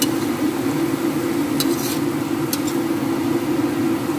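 A spatula stirring bell pepper strips and onion in a wok, with a few short clinks against the pan, over a steady low drone.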